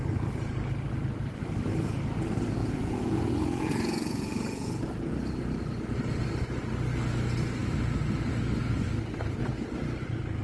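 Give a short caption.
Small motorcycle engine running steadily while being ridden.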